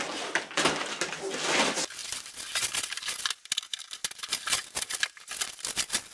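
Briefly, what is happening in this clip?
Cardboard box and plastic wrapping rustling and crinkling as a new radiator is unpacked, with small knocks and scrapes of the packaging.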